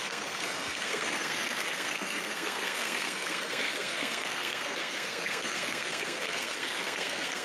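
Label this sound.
stream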